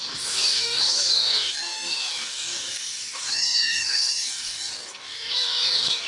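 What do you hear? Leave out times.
A litter of young kittens mewing loudly and repeatedly, high overlapping cries that rise and fall, demanding food.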